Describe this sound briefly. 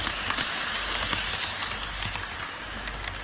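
HO scale model trains rolling on plastic track.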